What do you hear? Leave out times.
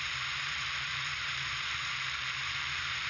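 Steady in-flight noise of a Pipistrel Virus ultralight, picked up by a camera mounted outside on its tail: a loud hiss of rushing air over a low, even drone from the engine and propeller.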